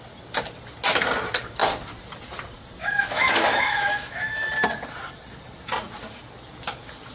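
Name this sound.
rooster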